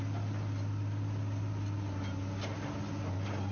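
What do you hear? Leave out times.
Komatsu PC200-8 hydraulic excavator's six-cylinder diesel engine running steadily with a deep hum, with scattered clanks and clicks as the machine works.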